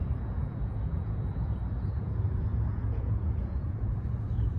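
A steady low rumble, with a few faint high chirps over it.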